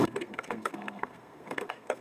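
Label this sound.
hand drum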